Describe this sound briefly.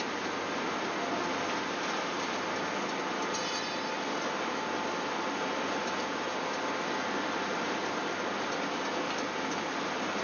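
16-ton hydraulic closed-die forging hammer striking a hot billet.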